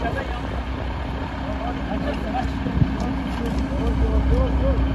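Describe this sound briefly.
A fire engine running with a steady hum while firefighters hose water onto a burning car, with people's voices in the background.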